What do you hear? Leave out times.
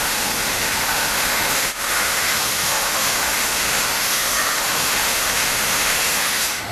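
Large angle grinder cutting a strip of marble.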